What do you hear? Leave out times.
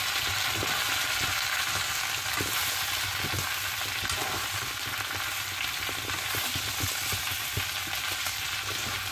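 Chicken pieces sizzling in a kadai over an open fire while a metal spatula stirs them, scraping and clicking against the pan.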